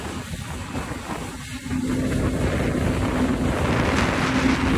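Jet ski engine running at speed with a steady hum, under heavy wind buffeting on the microphone and rushing water. It gets louder about two seconds in as the craft accelerates.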